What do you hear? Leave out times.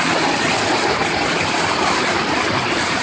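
Water from a large plaza fountain (the Turia Fountain) cascading over the basin rim and splashing into the pool in a steady rush.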